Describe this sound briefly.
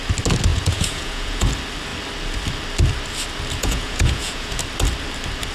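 Computer keyboard typing in irregular bursts of keystrokes, with short pauses between them.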